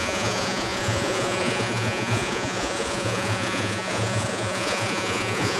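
Radio-controlled scale model tipper semi-truck driving over a dirt track, its motor running with a hum that comes and goes and faint rising whines, over a steady background din.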